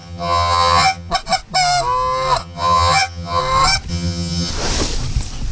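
Short-reed Canada goose call blown by a hunter: a string of about six drawn-out honks, each breaking from a low note up to a higher one, calling to geese over the decoys. The calling stops about three and a half seconds in, leaving a rough rustling noise.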